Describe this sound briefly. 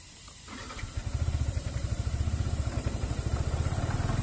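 Yamaha R15M's 155 cc single-cylinder engine running while riding.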